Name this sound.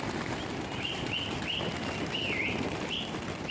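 pigeon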